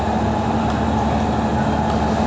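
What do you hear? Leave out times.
Factory machinery running.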